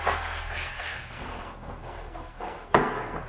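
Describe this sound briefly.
A hand scrub brush scrubbing a soapy rubber car floor mat in quick, uneven back-and-forth strokes.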